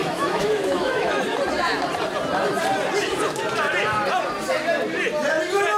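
Several men's voices talking over one another at once, a dense tangle of overlapping chatter in an argument.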